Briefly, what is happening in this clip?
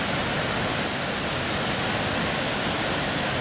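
A large river waterfall and its rapids rushing: a loud, steady, even wash of water.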